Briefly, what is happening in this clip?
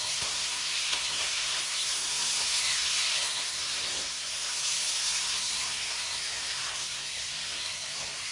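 Raw chicken pieces frying in hot oil in a pot, a steady sizzle as they are stirred with a wooden spatula.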